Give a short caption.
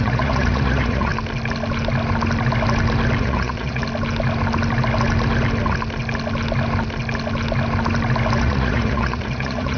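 Water pumped by a 750 GPH 12-volt bilge pump streaming out of a livewell aerator bar and splashing into the water in a cooler.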